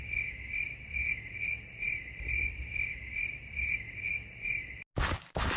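A cricket chirping steadily, about two and a half high chirps a second. It cuts off abruptly about four and a half seconds in, and loud, evenly paced footsteps follow, roughly a step every half second.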